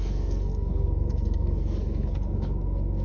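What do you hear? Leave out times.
Car engine and road drone heard from inside a moving car, a steady low hum.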